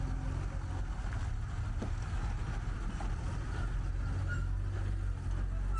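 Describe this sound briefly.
Heavy Tata tipper truck's diesel engine running as the tractor-trailer drives slowly past at close range.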